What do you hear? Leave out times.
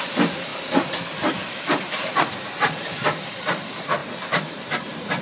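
Steam locomotive M4, a 1951 Robert Stephenson & Hawthorn 4-6-2, hissing steadily as it stands.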